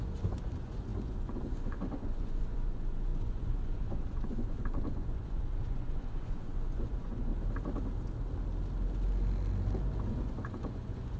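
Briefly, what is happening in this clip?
Car driving on a wet road in the rain, heard from inside the cabin: a steady low rumble of engine and tyres.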